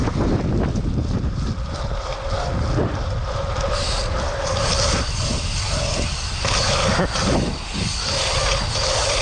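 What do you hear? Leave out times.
Wind buffeting the microphone in loud, gusty rumbles as a BMX bike rolls fast over a wet asphalt track, with the tyres running on the surface underneath.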